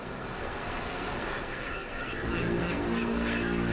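Seashore ambience: a steady rushing wash with birds calling in short chirps from about halfway. A low held chord comes in about two and a half seconds in.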